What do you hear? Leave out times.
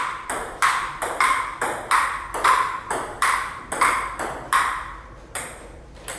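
Table tennis ball clicking: a few scattered bounces.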